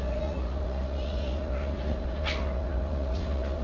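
Running noise heard inside an S-Bahn electric train: a steady low rumble under a constant whine, with a couple of sharp clicks.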